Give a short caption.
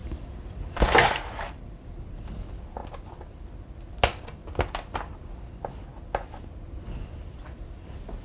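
Kitchen knife cutting scone dough into wedges on a baking sheet.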